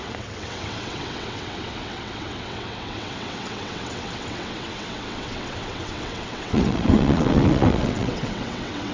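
Steady heavy rain over rushing river water. About six and a half seconds in comes a sudden thunderclap that rumbles for roughly two seconds.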